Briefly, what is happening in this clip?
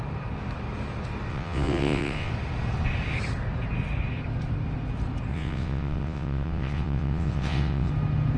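Tow vehicle running on the road.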